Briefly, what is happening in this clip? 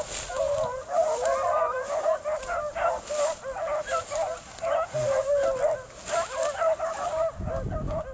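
A pack of beagles baying together on a rabbit's trail: many overlapping, wavering voices in a continuous chorus. Dry grass rustles and crackles against the microphone as the hunter wades through it.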